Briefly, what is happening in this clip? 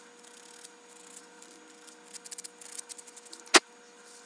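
Strip of sandpaper rubbed by hand over a small carved spalted-wood lure body: faint, short scratching strokes.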